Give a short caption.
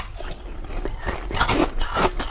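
Close-miked crunching and chewing of ice mixed with passion fruit: many sharp bites and crackling crunches in quick succession.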